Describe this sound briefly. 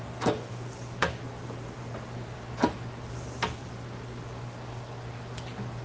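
Window-tint tools being handled against a wet car door and its glass: about eight short, sharp clicks at uneven intervals, over a steady low hum.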